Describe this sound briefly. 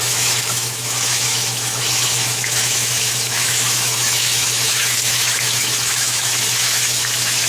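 Marinated ground pork and garlic sizzling in hot oil in a stainless steel skillet, browning, while a metal spatula breaks up and stirs the meat, scraping and clicking against the pan now and then.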